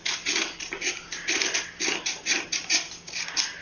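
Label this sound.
scissors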